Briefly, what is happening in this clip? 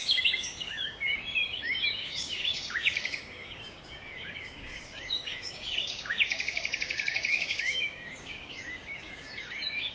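Birds chirping and singing.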